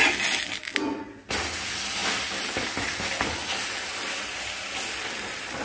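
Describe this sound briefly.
Garlic butter sizzling as a bread sandwich fries on a hot tawa (flat griddle).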